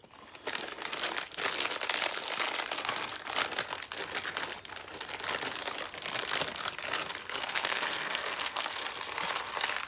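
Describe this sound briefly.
Crinkly plastic snack bag being handled, a near-continuous crackle of rustling that goes on for most of the time.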